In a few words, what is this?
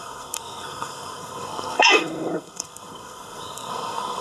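puppy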